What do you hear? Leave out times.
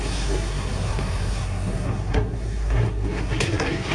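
Hitachi Zaxis 135US excavator's diesel engine running steadily while it digs and loads, with repeated knocks and clatter of soil and rock spilling from the bucket into a steel dump-truck bed.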